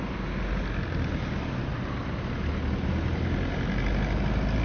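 Road traffic and engine noise from riding in city traffic: a steady low engine hum over a rushing haze, growing slightly louder toward the end.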